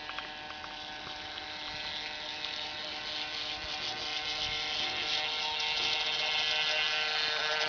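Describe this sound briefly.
Ansmann Lugano RC model runabout under way, its Kyosho AP-29-type electric motor and drive shaft giving a steady buzzing whine that swells and fades as the boat passes.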